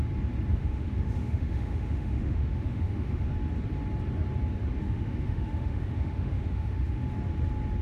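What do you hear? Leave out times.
Steady cabin noise inside a Boeing 787-8 airliner on approach: a low rumble of engines and airflow, with a thin steady tone over it.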